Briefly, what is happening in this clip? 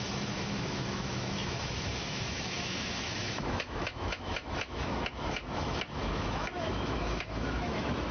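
Kitchen knife slicing banana on a cutting board.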